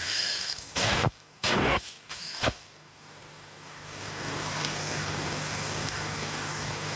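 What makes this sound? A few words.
band saw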